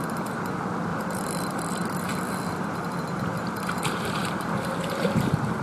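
Steady outdoor rushing noise, wind or moving water, with a few faint ticks. Wind buffets the microphone with low, uneven thumps in the last second and a half.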